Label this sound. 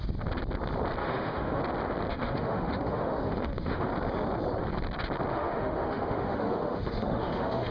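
wind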